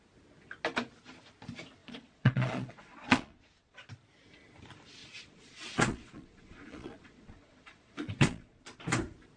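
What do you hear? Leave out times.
Handling noises while a washing machine is loaded: a plastic detergent bottle and its cap knocking against the machine, and the detergent drawer being pushed shut.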